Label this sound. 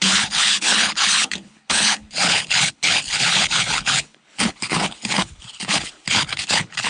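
snow brush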